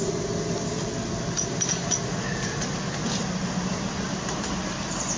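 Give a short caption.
Ride-on miniature railway train running along the track and moving away, with a steady low rumble and light clicks and clinks of the wheels on the rails.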